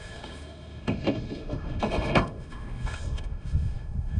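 Metal knocks and clunks of an EBC grooved and dimpled 300 mm vented brake disc being offered up and slid onto a car's front wheel hub. There are several sharp knocks from about a second in to about three seconds, the loudest a little past two seconds.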